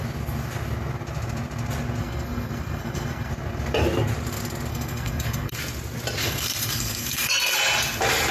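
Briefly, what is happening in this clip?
Egg omelette frying in a nonstick pan with a steady sizzle over a low hum.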